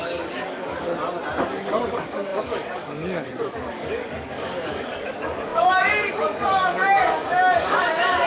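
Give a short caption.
Overlapping voices of a crowd chattering.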